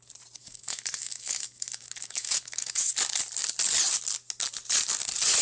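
Foil wrapper of a 2015-16 Upper Deck Series 2 hockey card pack being torn open and crinkled by hand. It is a rustling crackle that starts about half a second in, is loudest near the end, then stops abruptly.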